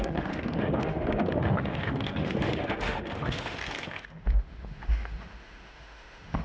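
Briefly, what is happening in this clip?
Water heard from an underwater camera: a low murmur with scattered bubbling clicks and pops.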